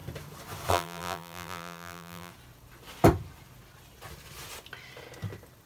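Two short, sharp knocks from art supplies being handled on the work table, about two seconds apart, the second the louder, with a few fainter taps later.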